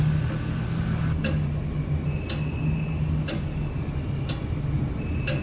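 Clock ticking about once a second, sharp single ticks over a low steady hum.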